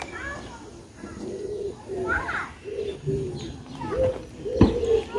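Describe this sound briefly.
Birds cooing over and over in short low notes.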